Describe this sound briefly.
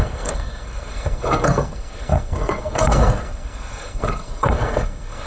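Head gland nut being spun down on a hydraulic cylinder barrel and tightened with a large wrench.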